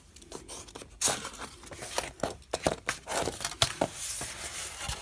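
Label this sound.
craft knife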